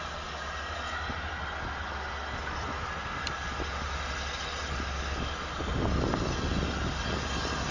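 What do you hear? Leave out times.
Peckett 0-4-0 steam locomotive running slowly at a distance, a steady low rumble with a couple of brief low thumps.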